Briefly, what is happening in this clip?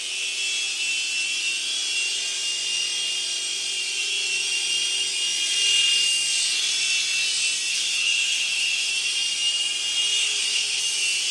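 Mini 3-channel RC helicopter with coaxial twin rotors in flight: its small electric motors and rotors make a steady high-pitched whine and buzz that swells and dips slightly as it is flown.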